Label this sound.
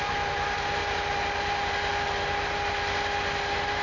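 tile plow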